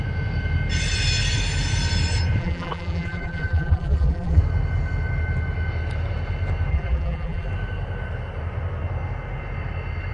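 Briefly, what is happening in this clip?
BNSF diesel locomotives moving slowly past, their engines running with a steady low rumble and a steady whine.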